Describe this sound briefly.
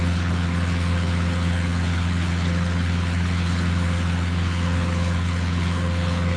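Engine running steadily to power the hydraulic crane arms of a Megalift side-loading trailer as they lower a shipping container.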